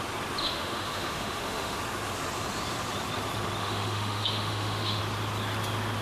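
Steady outdoor background noise with a few short, high chirps, one of them sharper and louder about four seconds in, and a low steady hum that comes in a little before three and a half seconds in.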